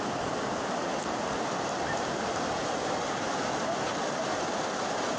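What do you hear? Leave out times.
Sea surf breaking and washing up a sandy beach, a steady rushing noise.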